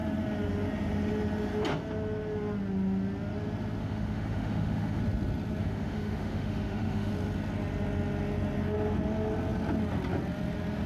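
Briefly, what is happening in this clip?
Caterpillar hydraulic excavator's diesel engine running under working load, its tones rising and falling as the arm and bucket work the pond. Three sharp knocks stand out.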